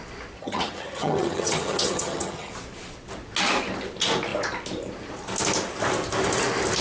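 Water poured from a plastic bottle over a person's head, splashing onto the shower floor in uneven gushes that start about a second in.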